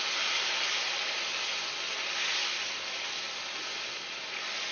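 Chopped tomatoes and spice masala sizzling steadily in oil in a nonstick kadhai as a spatula stirs them. The masala is being fried with a little water until the tomatoes soften.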